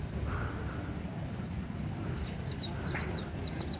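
A small bird's quick series of short, high chirps about halfway in, over a faint low rumble.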